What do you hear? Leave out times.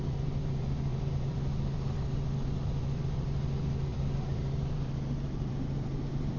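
Helicopter engine and rotor noise in flight, heard from inside the cabin: a loud, steady drone with no let-up.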